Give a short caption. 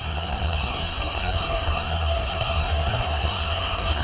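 Motorcycle riding at steady cruising speed.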